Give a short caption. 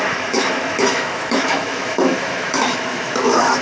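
A spatula stirring and scraping fried rice around a hot wok.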